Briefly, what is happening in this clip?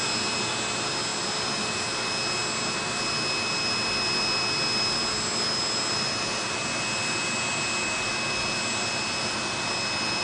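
Vacuum cleaner running steadily with a high motor whine.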